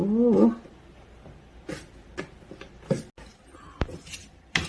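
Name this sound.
knife chopping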